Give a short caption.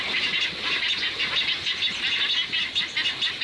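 Wetland ambience at a spoonbill and egret nesting colony: a dense, steady high-pitched chorus of rapid chirps.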